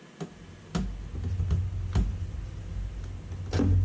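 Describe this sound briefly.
Hands fitting a small screw into the servo mounted on a toaster-oven reflow case.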